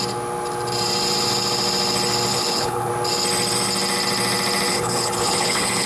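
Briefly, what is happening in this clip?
Steel vernier caliper points scraping against a wooden spigot spinning on a woodturning lathe, scribing a marking line.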